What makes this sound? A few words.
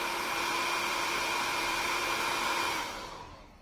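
hair dryer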